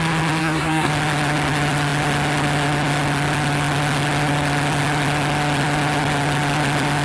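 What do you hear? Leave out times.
Pulse jet engine of a radio-controlled delta-wing model running flat out with a loud, steady buzz and a harsh hiss on the launch ramp.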